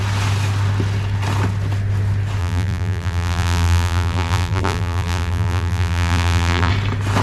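Foam-soaked kitchen sponge squeezed and kneaded by rubber-gloved hands in a basin of thick dish-detergent foam: wet squishing in surges, with small pops and clicks of bursting bubbles. A low steady hum runs underneath.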